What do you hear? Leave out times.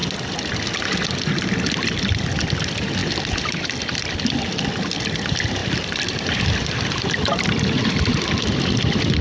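Underwater ambience picked up by a submerged camera.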